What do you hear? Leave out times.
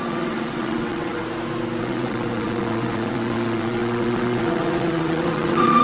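Caterpillar 299D2 compact track loader's diesel engine running steadily as the machine turns on its tracks.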